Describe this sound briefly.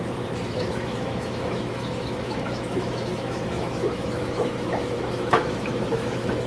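Aquarium filter running: a steady low hum with water trickling and splashing, and a few sharp drip-like ticks scattered through.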